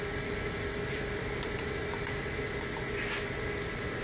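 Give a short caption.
Water-source heat pump water heater running steadily, its VFD-driven compressor turning at the slower 35 Hz speed along with the blower: an even machine drone with one constant tone, running smoothly. A few faint ticks on top.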